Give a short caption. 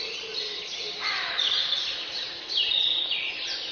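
A chorus of many small birds chirping and singing without a break: a dense run of short, high, downward-sliding whistles.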